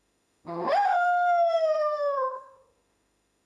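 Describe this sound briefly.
Miniature poodle howling.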